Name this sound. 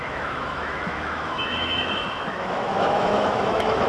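siren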